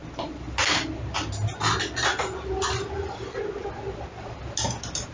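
Knocks and clicks of things being handled: one sharp knock about half a second in, then a run of lighter clicks and taps, and a few more clicks near the end.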